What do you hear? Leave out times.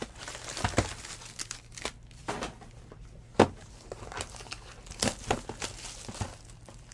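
Plastic shrink wrap being torn and crumpled off a trading-card box: irregular crinkling with many short, sharp crackles and taps.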